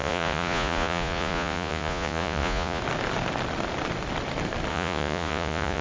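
Steady rain falling on wet ground and pavement, an even hiss with no breaks.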